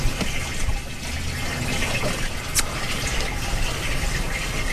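Water splashing and gurgling steadily, with one sharp click about three seconds in.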